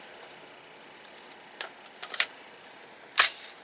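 Rifle-handling noises: a few light clicks around the middle, then one sharper, louder clack near the end as an AR-style rifle is set down on a sandbag rest on a wooden table.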